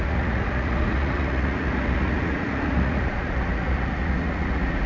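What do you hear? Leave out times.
Steady road, tyre and wind noise of a car being driven.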